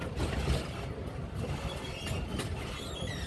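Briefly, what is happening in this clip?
Narrow-gauge steam train's carriages running along the track: a steady low rumble with frequent clicks and knocks of the wheels over the rails.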